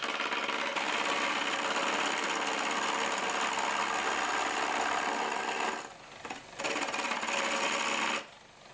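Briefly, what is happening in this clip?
Small homemade wood lathe running while a hand-held turning tool cuts into a spinning square block of wood, giving a loud, rough scraping chatter.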